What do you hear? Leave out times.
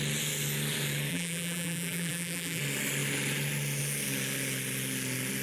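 John Deere pulling tractor's turbocharged diesel engine running flat out under full load down the pull track, with a steady high turbo whistle above the engine note.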